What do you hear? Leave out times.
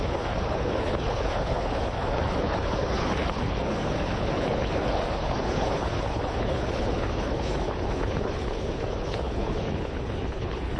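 Steady road noise from a car driving on a rain-soaked road: tyres hissing on wet asphalt, mixed with wind buffeting the microphone.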